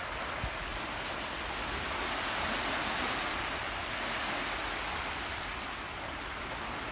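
Small waves breaking and washing up on a sandy beach: a steady surf hiss that swells slightly in the middle.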